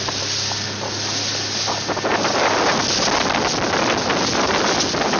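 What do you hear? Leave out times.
Wind buffeting the microphone and water rushing and splashing over the steady hum of a motorboat's engine, filmed while running alongside a planing sailing skiff.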